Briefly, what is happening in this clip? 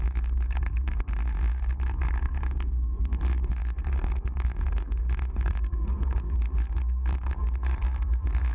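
Wind buffeting the microphone of an action camera mounted on a moving road bicycle.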